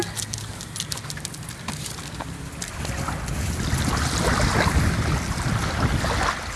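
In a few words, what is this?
wind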